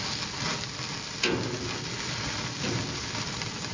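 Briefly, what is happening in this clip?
Pork sizzling and crackling on a hardwood-charcoal barbecue grill, fat spitting over open flames, with scattered sharp clicks and knocks throughout.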